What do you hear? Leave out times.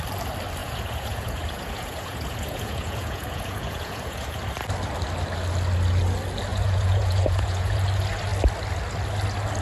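Shallow creek water flowing and trickling over stones, a steady rush.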